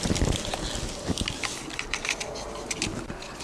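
Small plastic clicks and taps from a Lexus GS450H inverter harness connector being handled and pushed into the inverter's socket. The clicks come in a quick irregular scatter, thickest about one to two seconds in.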